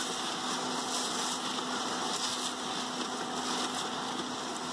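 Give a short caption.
Ajax Fiori Argo 2000 self-loading concrete mixer's diesel engine running steadily at high revs while its hydraulic loader bucket scoops aggregate and lifts.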